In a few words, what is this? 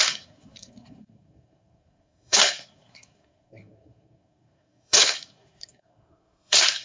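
air pistol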